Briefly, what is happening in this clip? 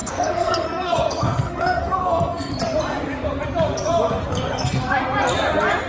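A basketball bouncing on a hardwood gym floor during a game, with scattered thuds among voices calling out across the gym.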